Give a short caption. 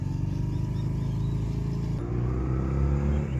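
A 2004 Honda CB250 Nighthawk's air-cooled parallel-twin engine running as the motorcycle is ridden around, its pitch rising and falling with the throttle.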